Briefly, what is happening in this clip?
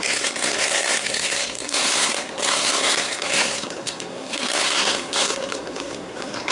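Clear plastic packaging crinkling and rustling in irregular bursts, with light knocks and clicks of handling, as force gauges are unwrapped from it.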